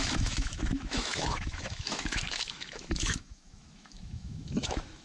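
A large smallmouth buffalo thrashing in shallow water and mud as it is grabbed by hand and dragged up a muddy bank: irregular splashes and wet slaps that ease off about three and a half seconds in.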